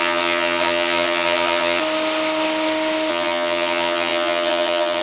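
Bedini-Cole ironless rotating magnetic motor running steadily at speed: a loud, even whine at one pitch with a few overtones over a rushing whir.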